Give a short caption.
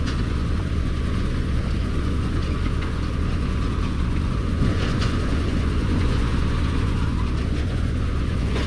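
Tractor engine running steadily while pulling a McCormick-Deering grain binder through standing wheat.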